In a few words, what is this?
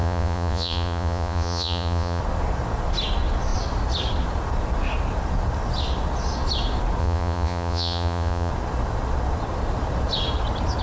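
bird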